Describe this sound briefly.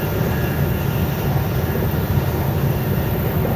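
Steady running noise inside a Shinkansen bullet train car at speed: an even low rumble from the wheels and track.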